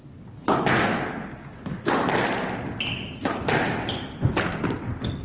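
Squash rally: the ball is struck by rackets and slams off the court walls in a series of sharp hits, each ringing on in a large hall, starting about half a second in. Short shoe squeaks on the court floor come between the later hits.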